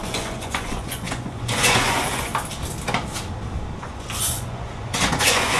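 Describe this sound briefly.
Whole coffee beans being scooped out of a paper bag and dropped into a cup on a kitchen scale, with the bag rustling, in a few short bursts of rustling and rattling.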